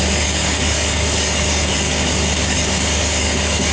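Steady background hiss with a faint low hum, even throughout, with no distinct events.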